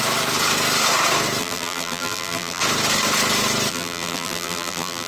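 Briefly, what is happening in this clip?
ELIET Minor garden chipper running at full speed and chipping wood: a steady engine hum under a loud, rough rush of shredding.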